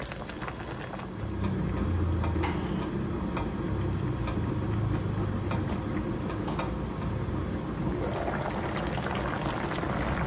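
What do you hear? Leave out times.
Pickled-vegetable hotpot broth bubbling at a full boil in an uncovered pan, a steady crackling bubble that grows louder.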